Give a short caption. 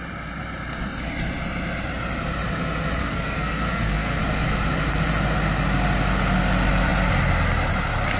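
Kubota farm tractor's diesel engine running as it drives up a gravel track towing a trailer, growing louder as it approaches.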